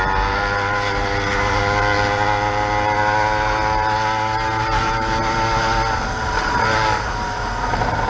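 YD100 two-stroke motorized-bicycle engine with a window piston, running at a steady speed with an even buzz, its pitch shifting briefly about six and a half seconds in.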